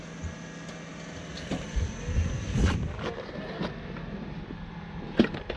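Jeep Wrangler engine running steadily at low revs as it crawls over rock ledges. A few low thumps come about one and a half to two and a half seconds in, and a sharp knock, the loudest sound, about five seconds in.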